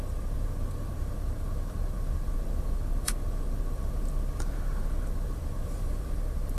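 Steady low rumble and hum inside a car cabin, with one sharp click about three seconds in.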